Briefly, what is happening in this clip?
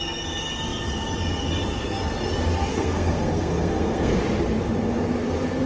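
Glasgow Subway train pulling out of an underground station.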